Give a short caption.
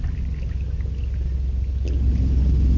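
American alligator bellowing, the deep rumbling mating call of a bull calling for females.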